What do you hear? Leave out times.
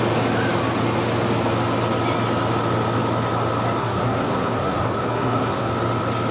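Steady mechanical rushing noise with a low hum running under it.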